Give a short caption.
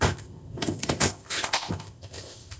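Dillon Square Deal progressive reloading press being cycled, with metallic clicks and clatter of press parts and cartridges.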